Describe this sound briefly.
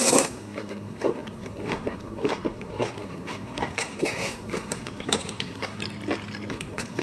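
Close-up eating of instant noodles: wet chewing and mouth clicks.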